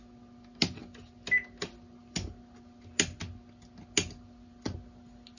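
A string of sharp clicks at irregular intervals, about a dozen over six seconds, over a faint steady hum, with a short faint beep about one and a half seconds in.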